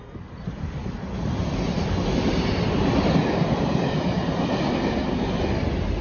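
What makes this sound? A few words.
train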